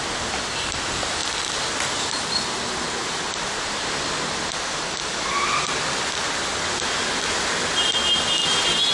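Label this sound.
traffic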